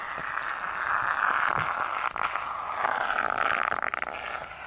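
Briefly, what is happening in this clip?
Shaving cream foam recorded close up on a binaural microphone.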